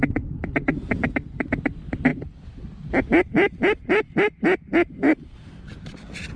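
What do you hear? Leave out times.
Mallard quacking: one loud quack.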